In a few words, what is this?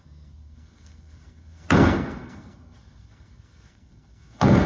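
ball impact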